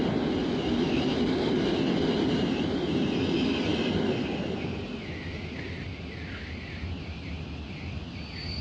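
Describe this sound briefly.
Passenger coaches of a departing train rolling past at low speed, their wheels running steadily over the rails.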